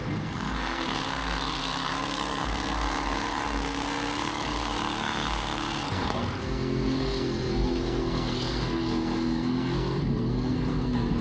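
Four-wheel-drive trucks' engines revving hard under load as they plow through a deep mud pit. The engine pitch holds, then falls and climbs again with the throttle, around six and a half seconds in and again near the end.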